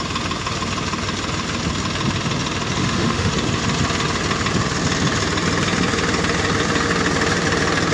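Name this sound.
tractor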